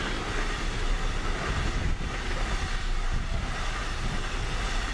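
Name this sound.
freight train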